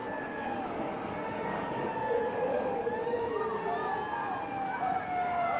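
Siren wailing, its pitch gliding slowly up and down, over a steady background din.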